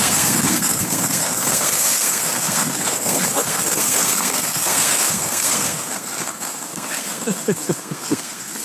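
Cross-country skis sliding over snow on a downhill run, an even hiss that fades toward the end. Near the end come about four short, sharp squeaks in quick succession.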